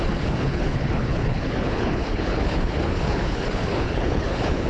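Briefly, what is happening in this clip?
Loud, steady wind noise from air rushing over the microphone of a camera riding on a flying Easy Glider RC model.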